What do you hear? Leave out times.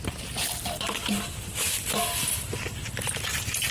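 A freshly caught fish flopping and thrashing on dry grass and leaves.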